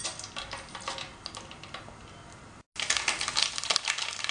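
Mustard seeds crackling and popping in hot oil in an aluminium pan, scattered pops at first. After a cut about three seconds in, denser and louder sizzling and crackling as asafoetida powder fries in the oil.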